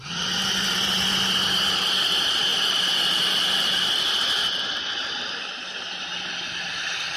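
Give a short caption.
Small electric fan inside a tape-wrapped tube, run from a transformer power supply, whirring with a steady hum and rush of air.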